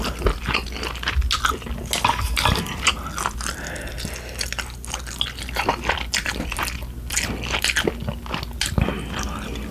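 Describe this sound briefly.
Close-miked eating of spicy cold naengmyeon noodles.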